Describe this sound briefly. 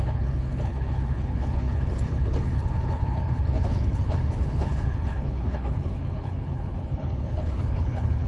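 Volvo B7TL double-decker bus's six-cylinder diesel engine running under way, heard from inside the passenger saloon: a steady low drone whose note shifts a few times, with faint whines that rise slowly in pitch as the bus gathers speed.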